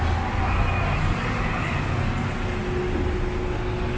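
Steady street noise: a continuous rumble of vehicle engines and traffic, with a faint steady hum joining about halfway.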